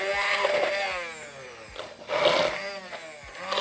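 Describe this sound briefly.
Hand-held electric stick blender running in a tall beaker, pureeing a thick green mixture. It eases off briefly a few times as it is lifted and moved.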